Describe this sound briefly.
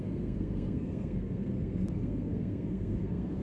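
Passenger aircraft cabin noise in flight: a steady low rumble of engines and rushing air, with a faint steady hum above it.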